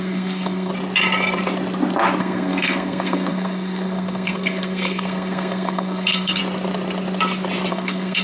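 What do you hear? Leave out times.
Scattered light clicks and taps as hands work the drone's plastic body shell and GPS module with a small screwdriver, over a steady low hum.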